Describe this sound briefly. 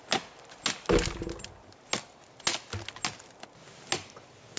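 Eickhorn KM2000 combat knife hacking into a fallen conifer trunk.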